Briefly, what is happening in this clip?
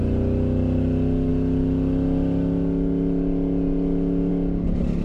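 Supercharged, cammed V8 of a Camaro ZL1 running with its exhaust diverters open, straight off the headers with no mufflers, heard loud from inside the cabin with the windows down.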